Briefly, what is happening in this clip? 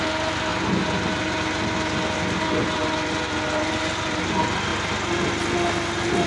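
Tractor's diesel engine running steadily under way, heard from the driver's seat, a constant drone with a steady whine in it.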